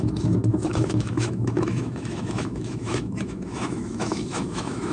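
Washi tape being peeled off a clear plastic card holder (toploader), with irregular crinkly crackles and small plastic clicks.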